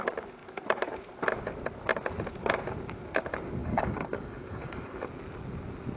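Dirtsurfer rolling along a paved road: irregular clicks and rattles, several a second, over a low rumble.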